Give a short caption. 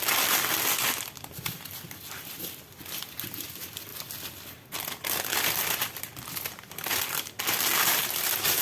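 Small plastic bags of diamond painting drills and clear plastic packaging crinkling as they are handled, in several separate bursts of rustling.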